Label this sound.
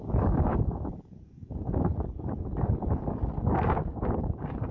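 wind noise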